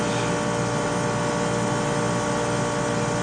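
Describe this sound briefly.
A steady electrical hum, several fixed tones held over a soft hiss, unchanging throughout.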